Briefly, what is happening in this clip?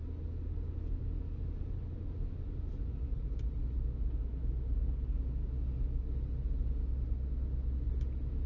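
Steady low rumble of a car driving on a wet road, heard from inside the cabin: engine and tyre noise, with a few faint ticks.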